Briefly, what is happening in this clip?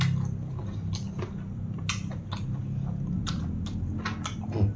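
Close-up chewing and crunching of food: many short crisp bite clicks and mouth noises from a person eating spicy pounded long-bean salad (tam thua) and blanched offal, over a steady low hum.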